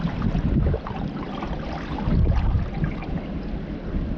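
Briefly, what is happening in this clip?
Sea water lapping among shoreline rocks.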